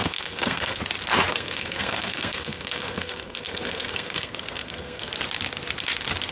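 Wood campfire crackling with scattered sharp pops, and footsteps crunching in snow.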